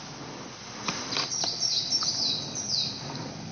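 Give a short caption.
A small bird singing faintly in woodland.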